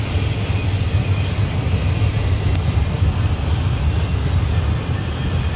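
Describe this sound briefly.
Double-stack intermodal freight cars rolling past at close range: a steady, loud rumble of steel wheels on the rails.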